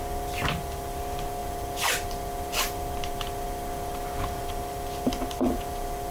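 A few short tearing rasps and a small click from masking tape being pulled and handled, over a steady electrical hum.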